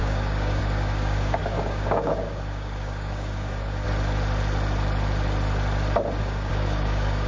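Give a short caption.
Kubota compact tractor's diesel engine idling steadily.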